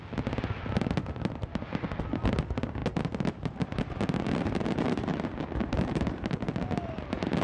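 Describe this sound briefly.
Aerial fireworks shells going off in a dense, continuous barrage: many rapid, overlapping bangs and crackles with no let-up.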